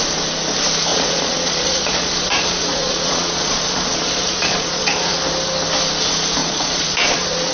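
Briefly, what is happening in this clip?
Diced bottle gourd sizzling in oil in a pan on medium flame, stirred with a wooden spatula that scrapes and taps against the pan now and then.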